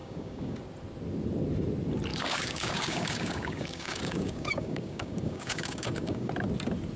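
Water splashing and sloshing beside a fishing kayak as a hooked fish is pulled alongside and grabbed by hand, with short splashes and knocks on the hull. A burst of splashing comes about two seconds in, and smaller splashes and clicks follow.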